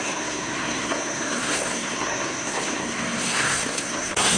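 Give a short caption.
Shallow river water running steadily, with hands scooping and piling wet river gravel and stones.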